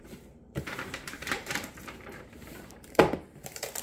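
Cardboard packaging handled on a table: scraping and rustling with scattered clicks, a sharp knock about three seconds in, and a cluster of knocks near the end.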